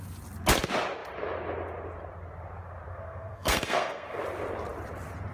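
An AR-15 rifle fired twice, single shots about three seconds apart, each sharp crack trailing off in a short echo.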